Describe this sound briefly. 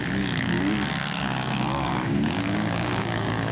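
Sidecar motocross outfits' engines revving hard and dropping back as they ride the track, the pitch rising and falling again and again.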